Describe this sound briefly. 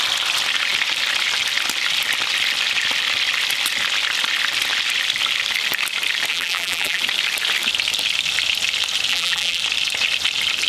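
Beef steak searing in hot olive oil in a cast-iron skillet: a steady, loud sizzle full of fine crackles and pops as the oil spatters around the meat.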